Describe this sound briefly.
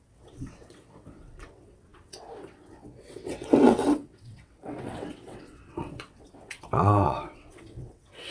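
Black-bean-sauce noodles (jjajangmyeon) being slurped and chewed: wet sucking slurps in irregular bursts.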